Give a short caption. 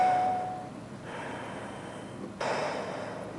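Slow, deep human breathing close to the microphone.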